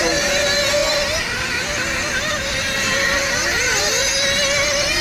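Several 1/8-scale nitro buggy engines whining at high revs around the track, their high pitch wavering up and down as they accelerate and back off.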